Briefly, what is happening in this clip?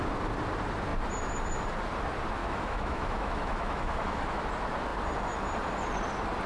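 Steam locomotive approaching with its train, the chuffing and running noise growing steadily louder.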